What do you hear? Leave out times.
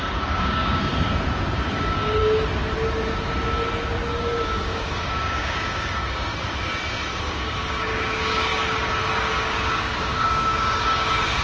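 Jet airliner's engines running during departure: a steady rumble with a thin whine above it.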